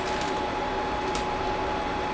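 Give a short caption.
Steady whir and hum of a switched-on Creality CR-10S Pro 3D printer standing idle, with two steady tones and a few faint clicks.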